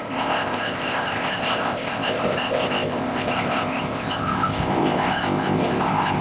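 A 1919 Fowler steam ploughing engine, about 20 tons, running past: a dense, continuous mechanical noise that grows steadily louder as it approaches.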